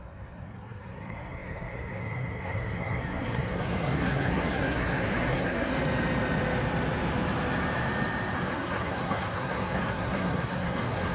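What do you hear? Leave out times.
A freight train of intermodal wagons passing.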